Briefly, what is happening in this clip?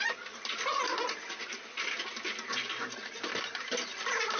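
A fork mashing boiled potatoes on a ceramic plate: quiet, irregular scraping and tapping of the fork against the plate.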